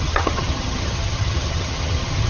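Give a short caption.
Computer mouse clicks over a steady low hum.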